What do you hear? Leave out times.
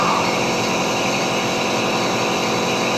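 Steady hum and hiss of a small electric motor running.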